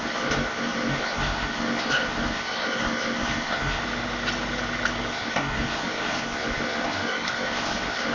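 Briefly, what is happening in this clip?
Humidifier running with a loud, steady hum. A cockatiel perched on it gives three short chirps.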